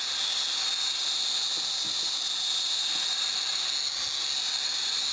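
High-powered electric heat gun running, a steady hiss of its fan and blowing hot air, used to soften the molded plastic seat.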